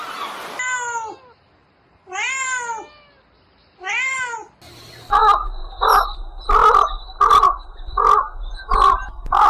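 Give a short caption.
A string of different animal calls edited one after another.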